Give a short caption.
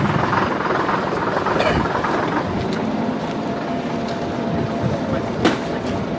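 Diesel double-decker buses, among them an MCW Metrobus, running and manoeuvring at low speed.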